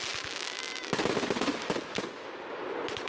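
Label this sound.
fireworks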